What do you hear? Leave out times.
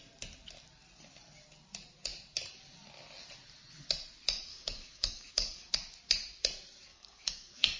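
Plastic drinking straws clicking and tapping against a small plastic drink bottle: a few scattered clicks.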